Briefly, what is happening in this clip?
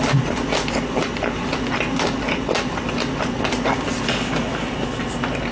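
Close-miked mouth sounds of a person eating jokbal (braised pig's trotters) and side dishes: wet chewing, biting and lip smacks, many sharp irregular clicks. A low steady hum runs underneath.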